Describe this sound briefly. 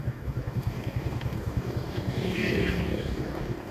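Small motorcycle engine running with a fast, even pulse as the bike rides along the road.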